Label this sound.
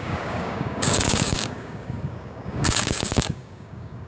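welding arc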